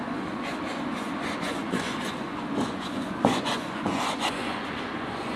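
Large kitchen knife cutting through stacked sheets of rolled noodle dough on a wooden board: a run of short scraping cuts and light taps on the board, the sharpest about three seconds in.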